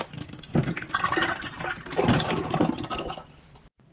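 Laundry liquid poured from a plastic bottle into a glass dispenser jar, gurgling and splashing unevenly as it fills. The pour tails off about three seconds in, and the sound cuts off sharply just before the end.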